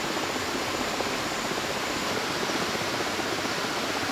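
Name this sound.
river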